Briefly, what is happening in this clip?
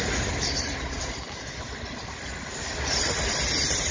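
Intermodal freight train wagons rolling past close by.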